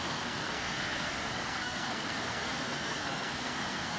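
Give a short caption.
Artificial stepped rock waterfall: water spilling steadily down several stone tiers in an even rush.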